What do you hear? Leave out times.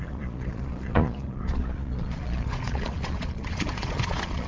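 Splashing and rustling as a hooked fluke is dragged through trash-choked shallows, with a steady low rumble underneath.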